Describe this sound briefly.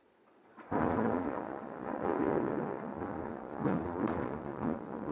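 Thunder.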